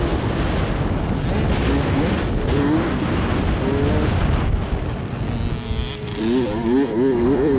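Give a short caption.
Youth dirt bike engine revving hard through the gears on a motocross track, heard from the bike itself: its pitch climbs again and again, dropping at each shift, over a steady rush of wind noise.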